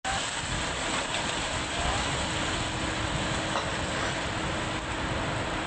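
Food sizzling in a pan on the stove, a steady hiss that cuts in just after a brief dropout, with a faint clink about three and a half seconds in.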